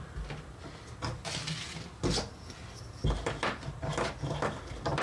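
Soft scattered taps, knocks and rustles of hands working a ball of cookie dough on a plastic mat and handling a small toy rolling pin, which knocks against the mat as it is rolled over the dough.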